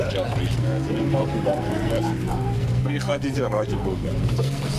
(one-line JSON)
{"title": "Artashat, Armenia - Cattle Market near Artashat, Armenia", "date": "2016-02-14 09:03:00", "description": "Leaving Artashat, the regional administrative capital, behind, we come to an improvised cattle market alongside the road. Sheep, cows, dogs and men standing in the grass and the mud, making deals. We strike up a conversation with one of the men and, as always happens in the Caucasus, he invites us to visit him if we are ever in his town.", "latitude": "39.94", "longitude": "44.56", "altitude": "819", "timezone": "Asia/Yerevan"}